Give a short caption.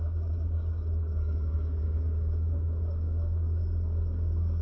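Heavy diesel engines of a dump truck and a Komatsu bulldozer running under load, a steady deep rumble.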